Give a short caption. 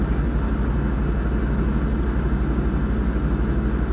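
Steady low rumble, even throughout, with most of its weight in the deep bass.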